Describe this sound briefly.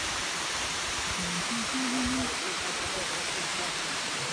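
Waterfall pouring down a rock face into a pool.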